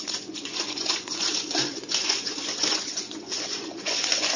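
Clear plastic bag crinkling and crackling in irregular bursts as hands handle it and work a plush dog toy out of it.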